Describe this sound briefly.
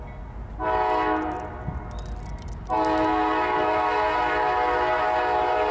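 Kansas City Southern diesel locomotive's multi-chime air horn blowing three blasts (long, short, long) for a grade crossing, over the low rumble of the approaching freight train.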